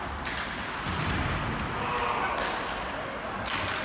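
Ice hockey rink during play: a steady wash of skates on ice and crowd noise, with a couple of sharp knocks of stick or puck near the end.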